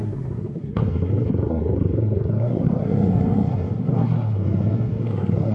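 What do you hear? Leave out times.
Dirt bike engine running under way, heard close from the bike itself, the throttle rising and falling as it rides.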